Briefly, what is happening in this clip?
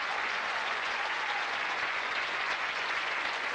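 Large theatre audience applauding steadily at a curtain call, with scattered cheers over the clapping.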